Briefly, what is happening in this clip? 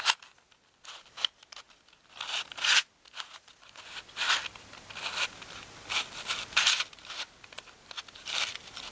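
A Square-1 puzzle's plastic layers being twisted and sliced rapidly by hand to scramble it. It makes quick, irregular clicks and scraping as the pieces slide past one another.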